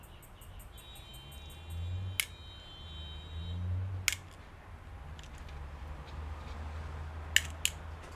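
Sharp clicks and taps of plastic parts being handled on an opened laptop, four loud ones spread out, the last two close together near the end, over a low hum.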